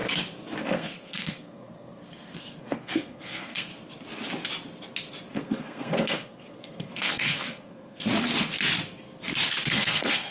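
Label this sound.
dog and box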